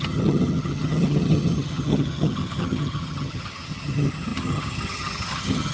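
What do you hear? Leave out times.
Plarail Rapit toy train's small battery motor and wheels running on plastic track.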